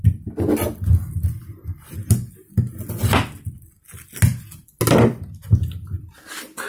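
Cut pieces of watermelon being handled and moved on the table close to the microphone: a run of knocks and bumps, with several louder sharp knocks.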